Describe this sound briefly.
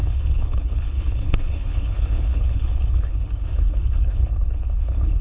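Air-cooled VW Beetle flat-four engine running under way, heard from inside the cabin as a steady low rumble.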